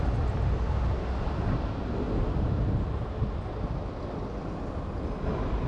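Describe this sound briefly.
Steady low rumble of city street traffic noise, with no distinct events standing out.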